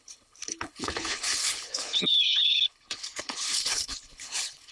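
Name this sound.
pinpointer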